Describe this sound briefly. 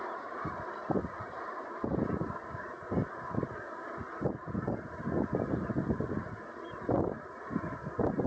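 A large flock of brent geese calling all at once, a continuous dense chatter of many birds.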